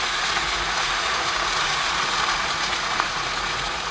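Chopped chayote and soaked gram dal in a hot oiled pan sizzling as water is poured in, a steady hiss that eases slightly toward the end.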